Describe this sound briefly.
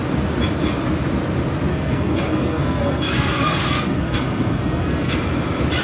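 RTA Blue Line Breda light rail car running along the track, heard from on board.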